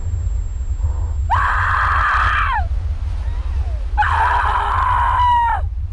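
A young woman screaming in distress, three times: two long screams that fall in pitch at the end, then a shorter one. A steady low rumble runs underneath, and a thump comes near the end.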